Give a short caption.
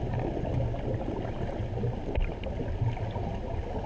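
Scuba diver breathing through a regulator underwater.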